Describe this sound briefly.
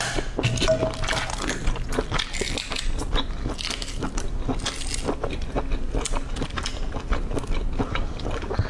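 Shells of boiled eggs being cracked and peeled by hand, giving many small crackling clicks, mixed with close-up chewing and a few louder crunchy bites.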